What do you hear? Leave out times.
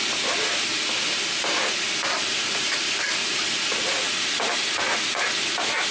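Minced meat sizzling steadily in a frying pan.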